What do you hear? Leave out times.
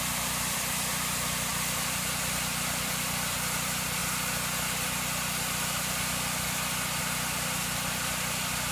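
Engine-driven band sawmill running, a steady drone that holds at one level.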